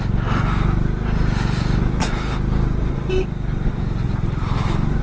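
Bajaj Dominar 400's single-cylinder engine running steadily at low speed on a rough gravel mountain road, with a brief knock about one and a half seconds in.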